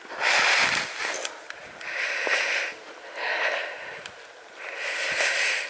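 A walker breathing hard close to the microphone, about six breaths a little over a second apart, with light footsteps on a dirt path.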